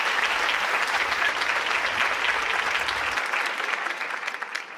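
Audience applauding, a dense clapping that fades away near the end.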